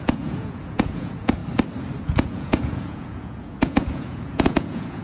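Fireworks going off: an irregular string of about a dozen sharp bangs and pops, some in quick clusters, over a steady low background noise.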